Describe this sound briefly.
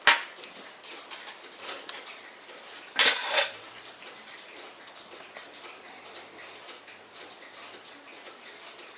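Steady fast ticking, with a few sharp metal clicks as steel tweezers work on a Poljot Signal watch movement.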